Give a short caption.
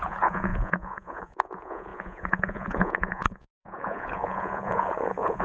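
Muffled sound of water heard through a camera held underwater: irregular gurgling and crackling as water moves around the camera, over a steady low hum.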